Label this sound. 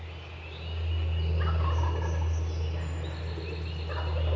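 turkey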